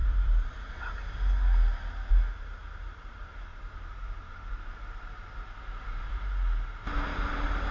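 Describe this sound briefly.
Motorcycle riding through traffic, heard from a helmet camera: steady wind rumble on the microphone over the running bike.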